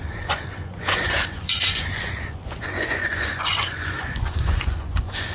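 Metal clinks and knocks as the hot clay crucible is handled with metal tongs on a concrete floor, with one louder clank about one and a half seconds in.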